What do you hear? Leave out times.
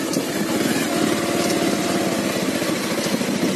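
Vehicle engine running steadily while travelling along a rough gravel road.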